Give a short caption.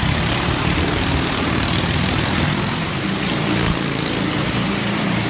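Motorcycle engines running steadily and loudly inside a round wooden Wall of Death drome.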